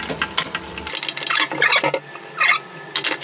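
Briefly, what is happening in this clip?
Hair rustling in bursts as it is handled and drawn through a flat-iron hair straightener, with scattered light clicks.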